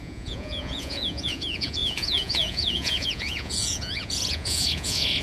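Chestnut-bellied seed finch (towa-towa) singing: a quick run of sharp, down-slurred whistled notes for about three seconds, followed by a few short hissy noises.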